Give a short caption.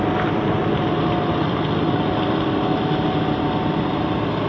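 Fire engine's diesel engine running at a steady speed, driving its fire pump with hoses connected.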